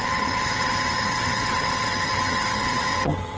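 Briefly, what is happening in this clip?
Air-operated vacuum fluid extractor running with a steady hiss and hum while pumping old gasoline out of a boat's fuel tank.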